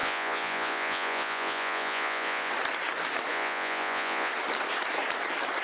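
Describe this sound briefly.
Audience applauding.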